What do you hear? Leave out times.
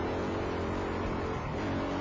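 Dirt bike engine running hard close to a helmet-mounted microphone, its pitch rising and falling as the throttle opens and closes over rough trail.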